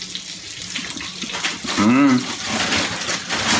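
A person's hummed "mmm" of enjoyment while eating, rising then falling in pitch, about halfway through, over faint hissing.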